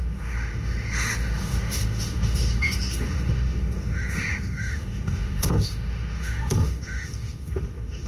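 Two heavy cleaver chops about a second apart, a steel cleaver striking through a singhara fish into a wooden log chopping block. Crows caw repeatedly in the background.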